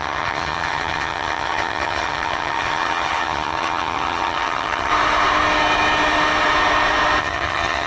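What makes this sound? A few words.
heat gun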